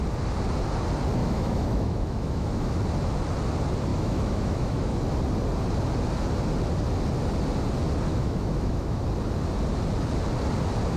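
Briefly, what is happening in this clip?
Steady, loud rush of slipstream wind over a microphone mounted on a Piper Cherokee's stabilator, with the light plane's engine and propeller noise mixed in underneath.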